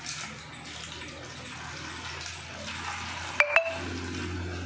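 Water pouring from a steel flask into a plastic bottle, a steady splashing trickle. Two sharp clicks come close together a little past halfway and are the loudest sounds.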